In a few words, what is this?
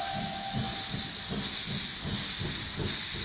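steam locomotive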